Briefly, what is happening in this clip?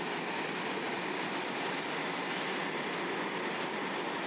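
A long rake of loaded timber freight wagons rolling past close by: a steady rumble and clatter of wheels on the rails.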